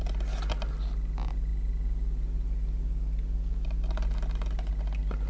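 Plastic Blu-ray case and its wrapping handled in the hands: light crackling and clicking in two bouts, at the start and again about three and a half seconds in, over a steady low hum.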